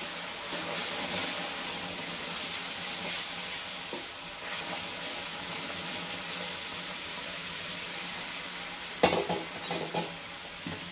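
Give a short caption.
Silicone spatula scraping and stirring ghee-roasted wheat flour in a non-stick pan.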